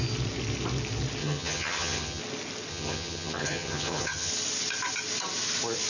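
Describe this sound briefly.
Sliced onions, mushrooms and leek sizzling in melted butter in a pot while being stirred, sweating off as the base vegetables for a fish stock, with scattered knocks of the utensil against the pot.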